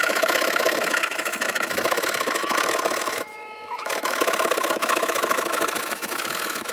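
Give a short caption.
Loud, rough scraping on the boat's wooden deck as the old coating is worked off.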